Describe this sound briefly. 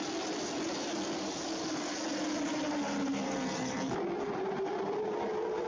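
A pack of late model stock cars' V8 engines racing past at full throttle, their pitch sliding down as cars go by and rising again as they accelerate, several engines overlapping.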